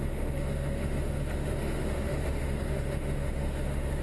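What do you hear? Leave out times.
Rotax 912 four-cylinder engine and propeller of a Pipistrel Virus Short Wing 100 light aircraft running at a steady drone, heard from inside the cockpit during final approach and landing.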